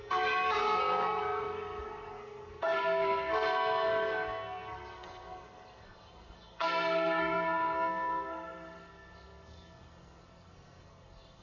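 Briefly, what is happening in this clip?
Five tuned Ambrosian church bells (E, F sharp, G sharp, A, B) ringing a sequence of single strokes of different pitches at uneven spacing, each stroke left to ring out.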